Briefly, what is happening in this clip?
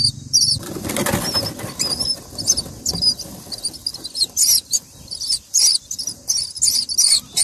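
Common myna nestlings begging.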